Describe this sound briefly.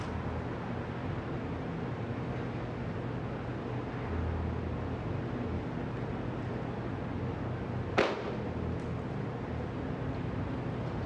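A steady droning hum runs throughout, broken by a few sharp metallic clanks of a barbell and bumper plates being handled.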